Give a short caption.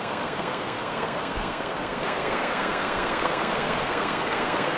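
Flash-flood runoff rushing down a creek channel, a steady, loud rush of water, swollen by about half an inch of rain falling in 15–20 minutes.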